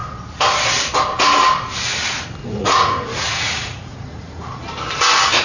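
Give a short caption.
Steel stage-scaffolding pipes and frames being handled: irregular metal clanks and knocks, some ringing, with a few longer scraping sounds.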